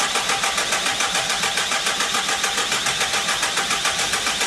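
Hyundai Porter diesel engine turning over on the starter in an even rhythm, cranked after a shot of aerosol starting fluid into the breather hose, and not yet catching.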